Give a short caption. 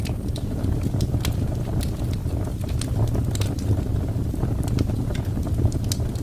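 Fire crackling: irregular sharp pops and ticks over a steady low rumble of burning flames.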